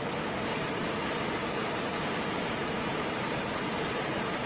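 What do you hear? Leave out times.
Steady, unbroken rush of falling water from a waterfall.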